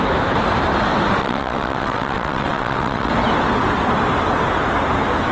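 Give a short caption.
A1 Pacific steam locomotive 60163 Tornado passing slowly with its coach.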